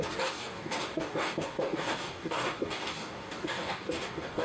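Felt-tip marker writing block capitals on paper: a faint run of short, uneven pen strokes.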